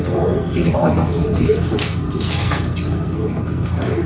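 Soft eating sounds at a table: chewing and small wet clicks as hands pick meat off a roasted pig's head, over a faint murmur of voices and a steady low room hum.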